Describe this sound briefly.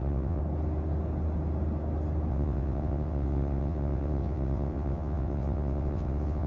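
Steady cabin noise of a Boeing 737-800 in flight: an even, deep rush of airflow and CFM56-7B engines under a constant two-tone hum.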